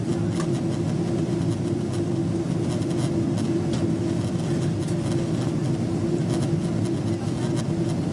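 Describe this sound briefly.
Steady cabin noise inside a Boeing 777 airliner on its descent to land: the drone of the engines and rushing airflow, with a steady low hum running through it.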